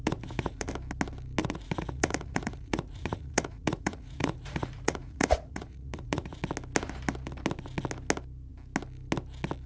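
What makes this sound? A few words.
tapping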